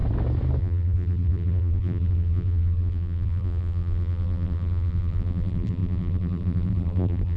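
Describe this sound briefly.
Motorcycle engine running steadily while riding.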